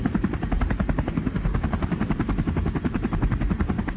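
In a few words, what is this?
helicopter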